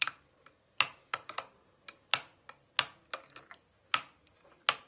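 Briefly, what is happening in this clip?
Steel spoon clinking and tapping against a glass bowl while stirring curd into a thick chutney.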